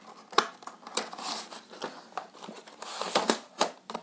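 Cardboard box and plastic inner tray being handled and opened by hand: scraping and crinkling with a few sharp clicks.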